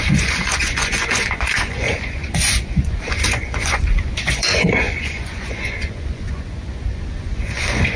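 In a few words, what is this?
lettuce stamp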